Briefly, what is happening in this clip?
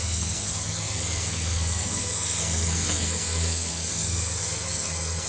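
Airless paint sprayer at work: the pump runs with a steady low drone while the spray gun hisses as it atomizes paint onto the door.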